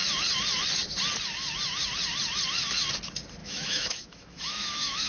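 Power drill spinning a glaze-breaker hone inside an engine cylinder bore to scour off surface rust, its motor whine wavering up and down in pitch. It cuts out briefly about a second in and again for about a second just before four seconds, then runs at a steadier pitch.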